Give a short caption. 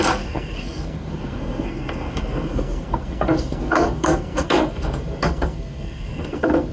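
Hard plastic parts of a CRT monitor's swivel base clicking and knocking as they are handled and fitted together, in irregular taps.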